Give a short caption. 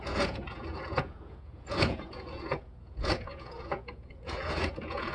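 Rotary telephone dial being turned and let go, digit after digit.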